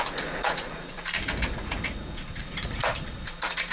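A few faint computer keyboard keystrokes, scattered singly over near silence: two about half a second apart at the start, and two more about three seconds in.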